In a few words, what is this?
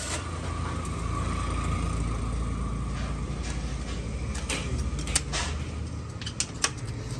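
sheet metal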